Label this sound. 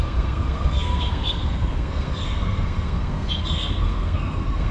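bird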